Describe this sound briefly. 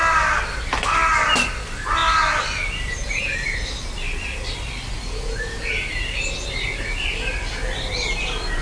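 A crow cawing.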